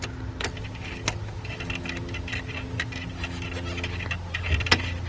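Scattered light clicks and taps from hands working a rubber coolant hose and its spring clip onto a fitting, over a steady low hum.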